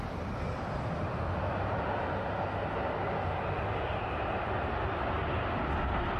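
Fighter jet taking off on afterburner: a dense, steady jet rush that grows slightly louder toward the end.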